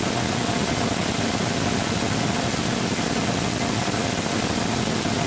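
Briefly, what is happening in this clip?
Full-scale 3D-printed rotating detonation rocket engine combustor firing steadily: a loud, even rushing roar with a steady mid-pitched tone running through it.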